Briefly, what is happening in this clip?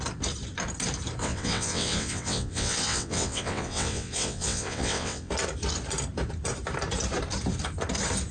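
Jigsaw puzzle pieces being handled on a table: a dense, irregular run of small clicks and taps as pieces are picked up, flipped and set down.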